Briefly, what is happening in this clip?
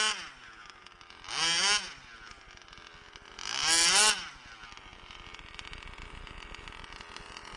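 FG 1/5-scale RC truck's 27cc two-stroke gas engine with a tuned pipe, its throttle blipped again and again: about sixteen short revs, each a quick rise in pitch, over a buzzing idle.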